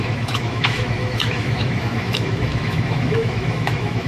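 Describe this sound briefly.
Close-up chewing of roast chicken, with irregular wet mouth clicks and lip smacks, over a steady low hum.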